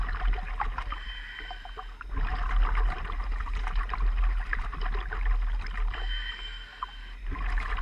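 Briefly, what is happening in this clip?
Diver breathing on a regulator or dive helmet at the water surface.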